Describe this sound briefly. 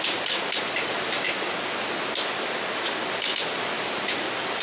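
Relays on MegaPoint model-railway relay boards chattering while idle.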